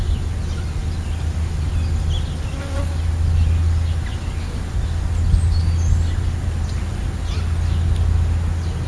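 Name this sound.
hum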